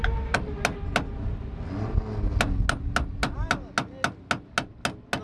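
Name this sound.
hammer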